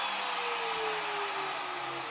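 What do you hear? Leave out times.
The CNC router's spindle router, fitted with a V-bit, runs at steady speed with a high whine.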